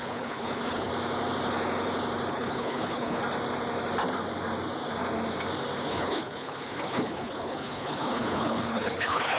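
Diesel engine of a tunnel mucking loader running steadily while its bucket scoops and lifts blasted rock spoil, with a few knocks of rock. Near the end a harsher rattle sets in as the rock is dumped into a truck bed.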